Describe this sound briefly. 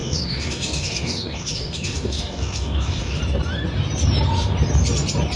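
A roomful of caged small birds (lovebirds, budgerigars and finches) chirping all at once: a dense, overlapping stream of short high chirps over a faint low hum.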